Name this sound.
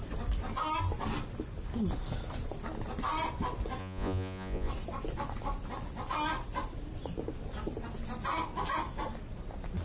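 animal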